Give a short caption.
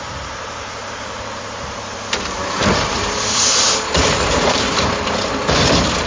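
Mack LEU front-loader garbage truck idling with a steady low hum.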